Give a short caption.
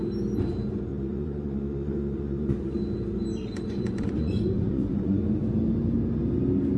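A Karsan Bredamenarinibus Avancity+ CNG city bus under way, heard from inside the cabin: the steady running of its natural-gas engine with road rumble.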